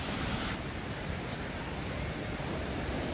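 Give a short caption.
Ocean surf washing steadily onto the beach, with wind.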